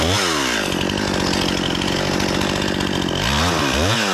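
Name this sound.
chainsaw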